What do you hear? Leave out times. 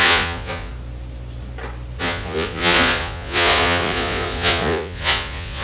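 Someone off to one side rummaging to find a paper receipt: irregular rustles, knocks and scrapes.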